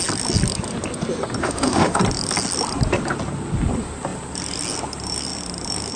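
Clicking and rattling from a spinning reel and tackle being worked against a heavy pull on the line, from a hooked fish or a snag. A high buzzing comes and goes over it.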